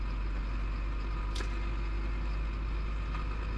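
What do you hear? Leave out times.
Inside the cab of a Chenglong truck on the move.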